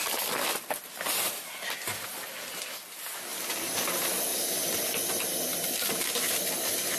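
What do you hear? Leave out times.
Clicks and knocks of gear being handled.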